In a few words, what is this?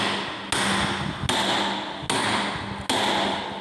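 hammer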